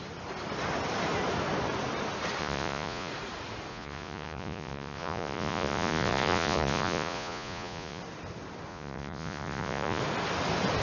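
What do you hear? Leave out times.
Small waves breaking and washing up on a sandy beach.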